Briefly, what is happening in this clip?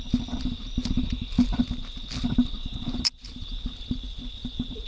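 A dead hog being dragged by hand through dry grass, with footsteps.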